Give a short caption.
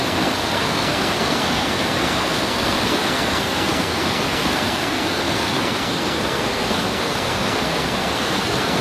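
Steady rushing of a fast, flooded river.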